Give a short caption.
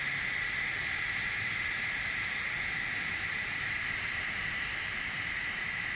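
Brass manual pressure-relief valve on a pressurised solar water-heater tank held open by its lever, venting the tank's pressure in a loud, steady hiss.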